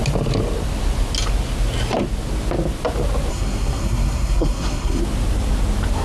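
Steady low rumble of wind on the microphone, with a scattering of sharp knocks and clicks from fishing gear and hands moving against the small boat.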